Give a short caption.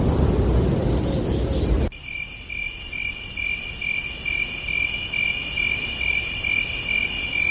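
Crickets singing in the night forest.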